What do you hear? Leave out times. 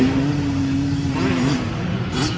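Dirt bike engine revving on a motocross track, the pitch climbing and dropping as the rider works the throttle and gears.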